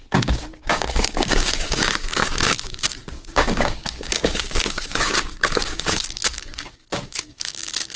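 Plastic wrapping on a box of football trading cards and its card packs being torn open and crinkled by hand: a dense crackling that thins out and quietens near the end.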